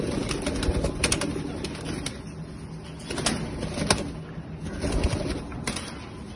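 Indian ringneck parakeets flapping their wings in a wire cage, in several flurries of wingbeats with a few sharp clicks among them.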